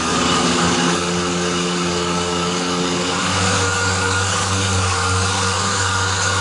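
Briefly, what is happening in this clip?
Random orbital sander running steadily, sanding the gelcoat of a fibreglass kayak to feather out a repair area. Its hum steps in pitch a few times.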